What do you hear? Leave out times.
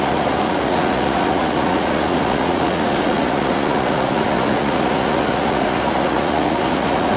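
Inside a TTC CLRV streetcar as it slows to a stop and stands.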